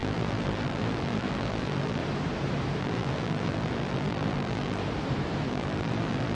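Steady, even hiss-like background noise with a faint low hum.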